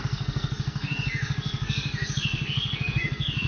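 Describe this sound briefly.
A motorcycle engine running at a steady idle, a fast, even low putter.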